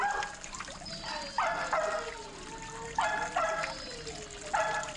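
A dog barking in repeated double barks, about one pair every second and a half, over the steady trickle of a small garden pond fountain.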